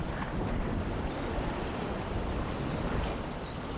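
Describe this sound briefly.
Small waves washing and splashing against jetty rocks, with wind buffeting the microphone in a steady low rumble.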